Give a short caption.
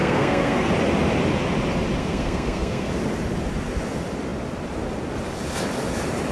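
Ocean surf.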